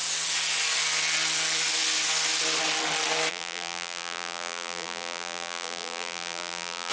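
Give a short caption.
A high-pressure washer jet blasting barnacle fouling off a boat's hull bottom and sterndrive. The washer's motor hums steadily under a loud hiss of spray that rises and falls as the jet moves over the hull.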